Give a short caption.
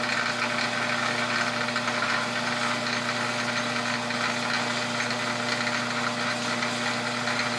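Metal lathe running steadily under power, turning a workpiece set up for single-point square-thread cutting: an even electric-motor hum with a light rattle from the drive and gearing.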